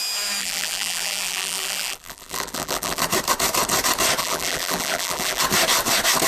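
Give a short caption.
Workshop tool work in edited clips. A power tool's motor runs steadily.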